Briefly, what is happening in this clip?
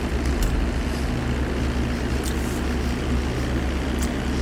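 A steady low hum with an even hiss over it, the background noise of a room, with a few faint ticks scattered through it.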